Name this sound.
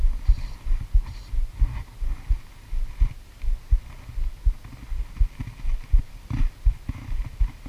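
microphone rumble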